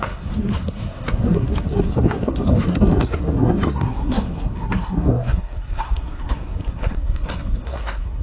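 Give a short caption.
Hiker's footsteps crunching along a dirt and gravel mountain trail, a run of short, irregular steps over a low rumble.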